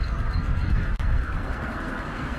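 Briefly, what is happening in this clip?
Street ambience on a walk.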